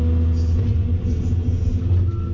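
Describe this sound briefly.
Volvo EC700CL excavator's diesel engine and hydraulics running steadily under load, heard from inside the cab as the bucket is worked.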